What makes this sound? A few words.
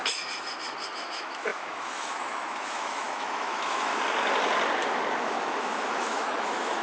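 broom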